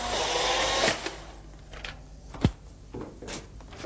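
A camera's motor drive whirring for about a second and a half as it winds on the film after a shot, then cutting off. A few scattered knocks and clicks follow, the sharpest about two and a half seconds in.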